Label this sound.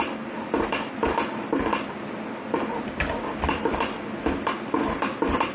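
mouse and keyboard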